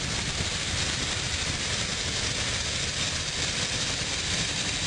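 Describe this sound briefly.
A train of passenger coaches running past at speed, with a steady, loud noise of wheels on the rails.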